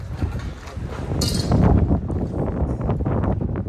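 Wind buffeting the microphone outdoors, with irregular knocks and crunches like footsteps on rubble and a short hiss about one and a half seconds in.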